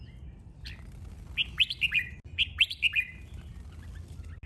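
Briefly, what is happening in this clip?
Red-whiskered bulbul singing.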